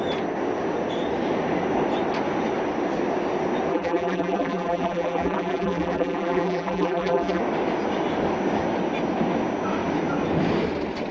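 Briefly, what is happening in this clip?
Pullman Standard R46 subway car running through a tunnel, heard from inside the car: a loud, steady rumble of wheels on rail with scattered clicks and a faint high whine.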